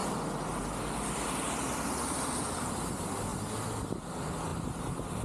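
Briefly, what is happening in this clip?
Steady city street traffic noise heard from the roof of a car: a continuous rush of car engines and tyres.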